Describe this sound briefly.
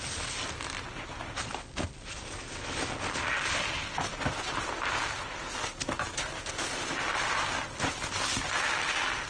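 A long sponge soaked in dish-soap foam being squeezed and kneaded by hand in a plastic tub: wet foamy squeezing that swells with each harder squeeze.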